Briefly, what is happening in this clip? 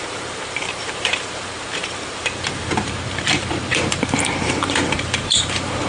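A small precision screwdriver turning a tight screw in a plastic transforming-robot toy figure, with the plastic parts being handled.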